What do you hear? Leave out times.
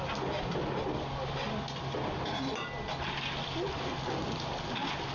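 Restaurant kitchen at work.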